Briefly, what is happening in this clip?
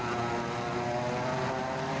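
Several vintage race kart engines running together on track, from a combined field of modified McCulloch MC-49 and flathead classes. Their pitch rises and falls as the karts accelerate and back off through the corners.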